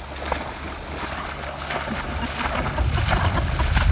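Water splashing and sloshing as a chocolate Labrador retriever swims and then wades through shallow pond water, the splashing getting louder near the end.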